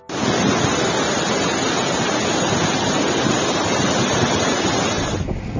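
A river in flood: fast, churning brown floodwater rushing through a channel as one loud, even torrent. It cuts off about five seconds in and gives way to wind buffeting the microphone.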